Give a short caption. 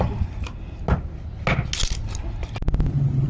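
A series of sharp knocks and clinks.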